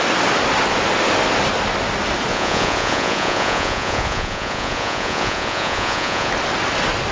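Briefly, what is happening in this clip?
Rough surf breaking in strong wind, with wind rushing over the microphone.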